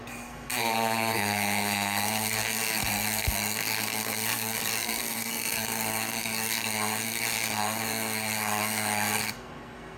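A YesWelder YWM-211P pulse MIG welding arc on aluminum, set to 17 volts and 90 amps. It strikes about half a second in and runs for about nine seconds as a steady pitched buzz over a crackling hiss, then cuts off suddenly near the end.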